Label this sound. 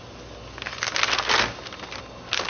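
vacuum sealer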